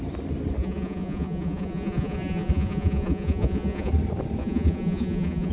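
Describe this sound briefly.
Motorcycle engine running steadily at cruising speed, with wind rumble on the microphone.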